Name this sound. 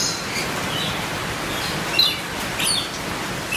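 parrot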